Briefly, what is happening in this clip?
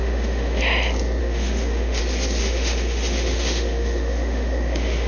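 Steady low electrical hum of room tone, with a few faint brief clicks and rustles.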